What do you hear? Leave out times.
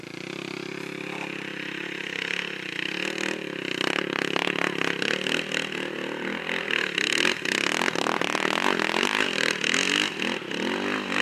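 Sport ATV engine revving up and down as the quad rides across sand, its pitch rising and falling with the throttle. It grows steadily louder as it nears.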